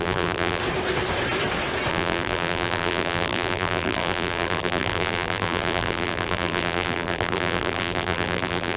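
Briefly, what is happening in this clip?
A VL10 electric locomotive approaches at the head of a freight train of gondola wagons.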